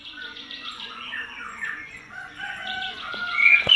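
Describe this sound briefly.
Small birds chirping and twittering, many short calls overlapping.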